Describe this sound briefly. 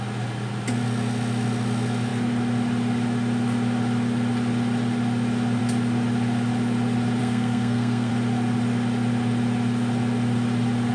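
Over-the-range microwave oven running with a steady hum.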